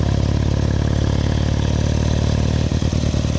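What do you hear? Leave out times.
Engine of a 1920 Douglas W20 motorcycle, a small side-valve flat-twin, running steadily under way as the bike is ridden.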